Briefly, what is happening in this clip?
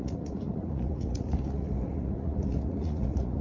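Thin plastic protective film being peeled off a new photo printer: faint crinkling with scattered small clicks and ticks.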